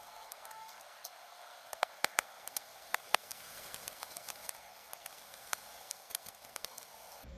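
Shovel digging in rooty woodland soil: scattered sharp clicks and ticks, several in quick succession around the middle, over a steady light hiss.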